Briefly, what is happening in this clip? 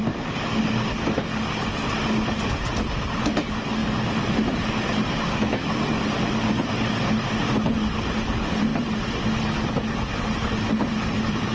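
Taiwan Railways Chu-Kuang express passenger train running at speed, heard from inside its rear parlor car: steady wheel-on-rail running noise with a constant low hum and occasional faint clicks.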